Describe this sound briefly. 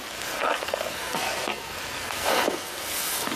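Plastic toy horse figurines being handled and moved about.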